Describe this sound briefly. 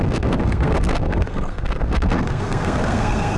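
Roller coaster ride heard from an onboard microphone: heavy wind buffeting the mic over the rumble of the car on its steel track.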